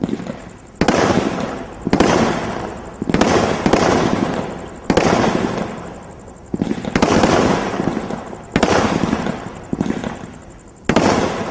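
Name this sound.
firework cake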